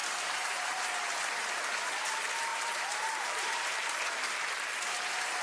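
An audience applauding, a dense steady clapping that starts and cuts off abruptly at edits.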